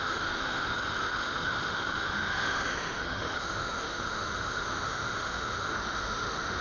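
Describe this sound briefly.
Woodpecker ultrasonic scaler working along tartar-covered teeth.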